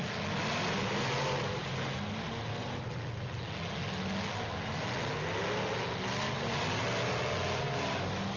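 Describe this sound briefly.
Several demolition derby pickup truck engines revving hard together, their pitches rising and falling over one another as the trucks accelerate and back off.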